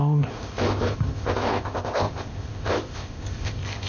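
A short hum of a voice at the start, then a sports-card pack being handled: a run of short, irregular taps and crinkles from its plastic wrapper. The pack is being knocked against the table to settle the cards before it is torn open.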